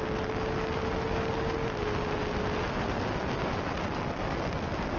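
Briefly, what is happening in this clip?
Motorcycle engine cruising at steady speed under heavy wind noise on the microphone.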